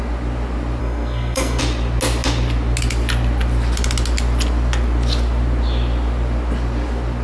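Torque wrench ratcheting and clicking in short runs as bolts are pulled up to 100 ft-lb, over a steady low hum.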